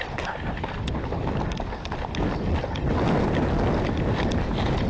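Running footsteps crunching on a gravel track, with wind buffeting the microphone. The low rumble of a jeep engine grows louder from about halfway through as the vehicle draws near.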